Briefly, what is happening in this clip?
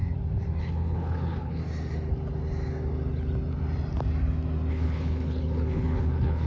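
Light single-engine propeller airplane running steadily as it flies a low pass, its engine drone holding a nearly even pitch.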